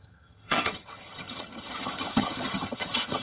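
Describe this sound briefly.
A hand mixing yellow bream groundbait in a plastic bucket as water is worked into the dry crumb.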